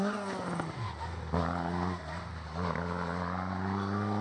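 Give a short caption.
Two-litre Group A Fiat Ritmo's four-cylinder engine revving hard through a cone slalom.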